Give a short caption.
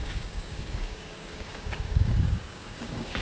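Small motorcycle engine.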